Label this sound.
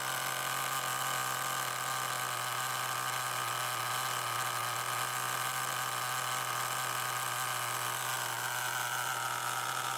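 nitro engine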